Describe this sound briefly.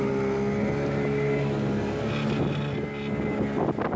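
Suzuki outboard motor running at a steady high speed.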